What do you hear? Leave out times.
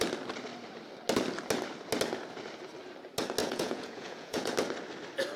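Aerial fireworks bursting in a run of sharp bangs and crackles.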